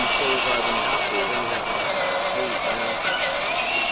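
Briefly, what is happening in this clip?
Electric motor and gear drivetrain of a Traxxas TRX-4 scale crawler whining as it drives over grass and dirt, the pitch rising and falling with the throttle.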